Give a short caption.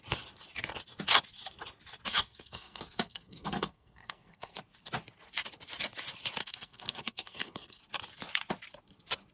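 Hands working lure-making materials and small tools: irregular sharp clicks and short scrapes.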